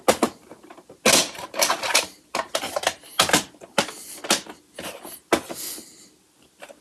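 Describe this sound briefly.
Plastic VHS cassette case handled and opened, and the tape cassette taken out: a run of irregular plastic clicks, taps and rattles.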